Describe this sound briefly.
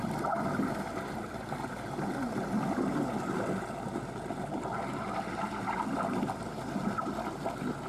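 Running water in an American beaver's pool as the beaver swims through it: a steady wash with small irregular surges.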